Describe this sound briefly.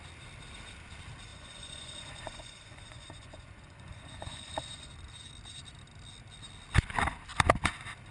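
Wind rumbling on the microphone over surf washing against jetty rocks.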